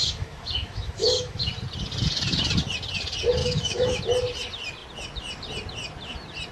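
Small birds chirping: a quick run of short, high, downward chirps, several a second, mixed with a few short low notes.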